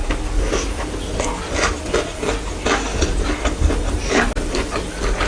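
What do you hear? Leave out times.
Close-miked chewing and wet mouth clicks of a person eating rice and meat curry by hand.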